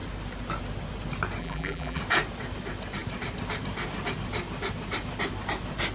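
Pregnant dog panting faintly and rapidly, about four breaths a second, as she prepares to give birth. A sharp click about two seconds in.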